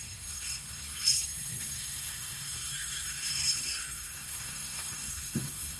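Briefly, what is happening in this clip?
Car jack being worked under a long-stored 1964 VW Beetle, with metal clicking and squealing as the car is raised.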